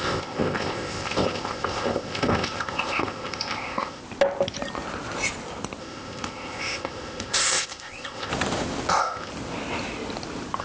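Handling and clicks of a small green glass bottle being opened, with a short crackling rasp about seven and a half seconds in as the screw cap is twisted off, and a sharp click about a second later.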